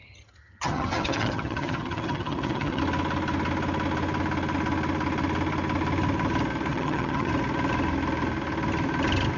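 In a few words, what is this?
tractor engine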